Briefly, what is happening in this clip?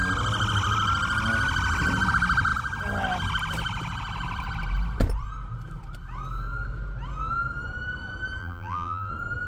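Emergency-vehicle sirens sounding, several overlapping sweeps at once over a low engine rumble.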